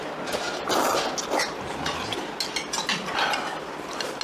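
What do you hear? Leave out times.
Eating utensils clinking, knocking and scraping against bowls and a pot of noodle soup during a meal, in irregular short clicks throughout.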